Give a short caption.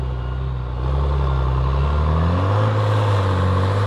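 Heavy diesel machine's engine revving up and down as it works, with its backup alarm beeping.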